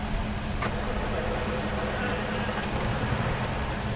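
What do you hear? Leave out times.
A vehicle engine running steadily at idle, a low even hum with no change in speed.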